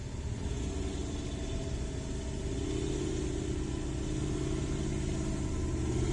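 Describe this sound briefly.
Heavy diesel engine of an off-road dump truck running under load.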